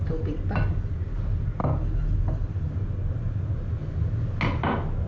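A few light clinks and knocks of kitchenware, ending in two sharp ones close together near the end, over a steady low hum from a lit gas burner.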